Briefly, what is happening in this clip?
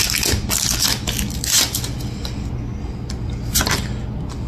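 Foil booster-pack wrapper being torn open and crinkled.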